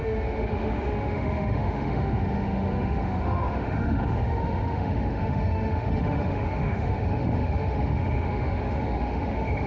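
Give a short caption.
Taipei Metro Circular Line EMU101 metro train running, heard from inside the front car: a steady rumble of wheels and running gear.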